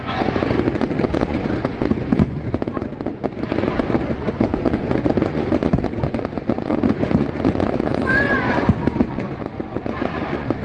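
Fireworks display: many aerial shells bursting overhead in a dense, continuous crackle of small pops, with no single bang standing out.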